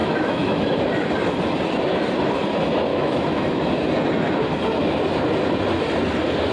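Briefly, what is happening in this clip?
Freight cars of a long mixed freight train, tank cars and covered hoppers, rolling past at a steady speed: a continuous, even rolling noise of steel wheels on the rails.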